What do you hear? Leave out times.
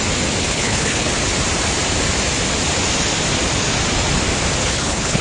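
Large waterfall close by: a steady, even rush of falling water.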